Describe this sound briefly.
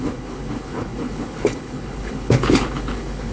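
Honeybees buzzing from an open hive in a steady low hum, with a handful of sharp knocks and scrapes as a metal hive tool pries at the wooden frames.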